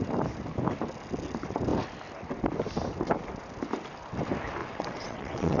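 Wind buffeting the microphone: an irregular low rumble with gusty surges, louder again near the end.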